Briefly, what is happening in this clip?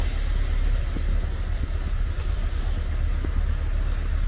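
Snowy street ambience.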